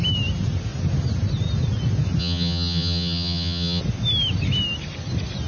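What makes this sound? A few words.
bird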